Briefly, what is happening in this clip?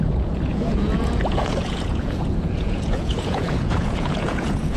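Wind buffeting the microphone with a steady low rumble. Over it come a few short rustling bursts and brief splashes as a hooked largemouth bass is reeled in at the surface and landed on the rocky bank.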